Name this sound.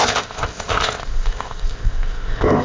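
pouring water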